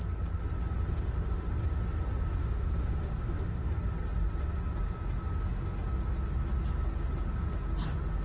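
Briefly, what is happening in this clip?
Mitsubishi Fuso Aero Ace coach running, heard from inside the cabin.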